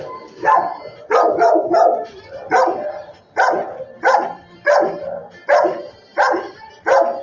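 A dog barking over and over in a steady rhythm, about one and a half barks a second, with a few quicker barks about one and a half seconds in.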